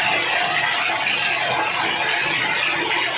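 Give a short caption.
Masala-coated fish pieces deep-frying in hot oil in a frying pan.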